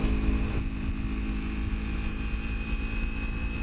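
Kawasaki Ninja 300's parallel-twin engine running at a steady cruising speed on the move, under heavy wind rumble on the microphone.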